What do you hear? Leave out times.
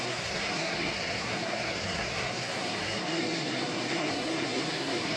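Boeing 747's jet engines running, a loud, steady rush with a low hum and a higher whine over it, as the airliner moves along the runway.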